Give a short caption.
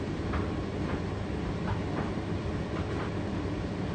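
Indesit IDC8T3 condenser tumble dryer running mid-cycle: a steady hum and rumble of the motor and turning drum.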